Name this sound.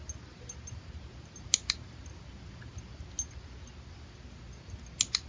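clicker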